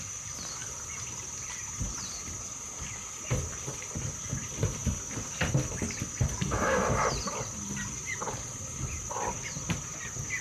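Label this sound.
chicken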